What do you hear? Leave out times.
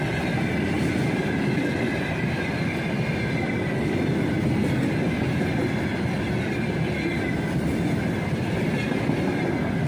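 Heavy freight train of railway tank cars rolling past at speed: a steady loud rumble of steel wheels on the rails, with the clickety-clack of wheelsets over the rail joints and a faint high metallic ringing from the wheels.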